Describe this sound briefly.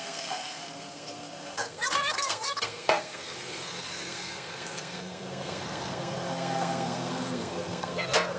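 Heavy hammer blows on a steel trailer axle, coming irregularly in clusters, each strike ringing briefly.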